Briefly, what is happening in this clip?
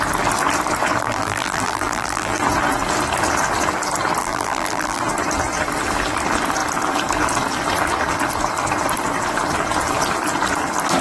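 Tomato sauce simmering in a wide steel pan as meat-filled dough dumplings cook in it: a steady bubbling with scattered small pops.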